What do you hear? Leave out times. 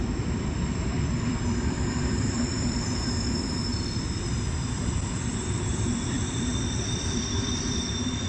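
Electric-hauled passenger train rolling slowly into the station: steady wheel rumble with a thin, high-pitched squeal of wheels on the rails.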